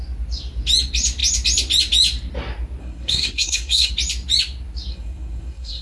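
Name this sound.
songbird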